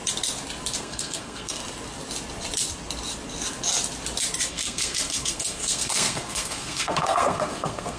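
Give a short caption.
Irregular clicks, knocks and scraping as PVC pipe fittings with metal hose clamps are handled against a thin stainless steel sheet, some knocks ringing briefly.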